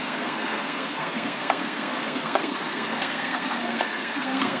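Knives scraping the hair off a wet pig carcass, with a few sharp scrape clicks over a steady rush of running water and faint voices in the background.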